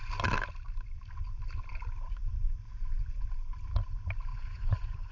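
Shallow water sloshing and lapping against a half-submerged action camera, with a splash about half a second in and a few short knocks of water against the housing later on.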